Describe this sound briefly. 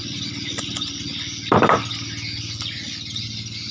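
Outdoor ambience of insects and birds chirping steadily.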